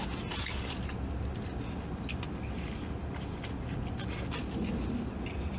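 A man biting into and chewing a sub sandwich: wet, squishy mouth sounds with scattered short crackles, over a steady low hum.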